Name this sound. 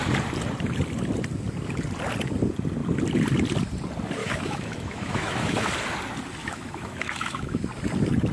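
wind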